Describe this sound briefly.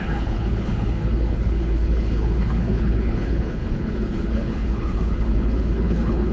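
Outdoor city ambience: a steady low rumble, with faint distant voices now and then.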